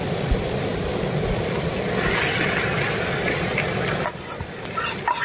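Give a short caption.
Food sizzling in a pan on a portable gas canister stove, with a metal spoon scraping and stirring.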